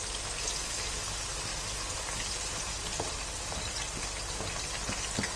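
Chopped green onions frying in hot vegetable oil: a steady sizzling hiss with scattered small crackles.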